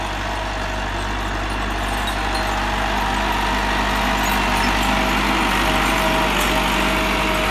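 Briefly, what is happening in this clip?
Massey Ferguson 385 tractor's four-cylinder diesel engine running steadily under load while pulling a tine cultivator through soil, with a steady whine over the engine note.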